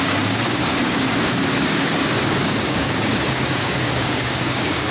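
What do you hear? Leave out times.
Floodwater rushing across a flooded street, a steady, even rush.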